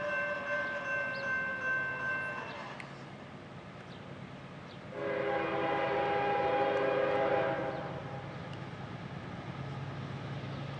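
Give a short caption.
Approaching GE ES40DC diesel locomotive sounding its horn for a grade crossing.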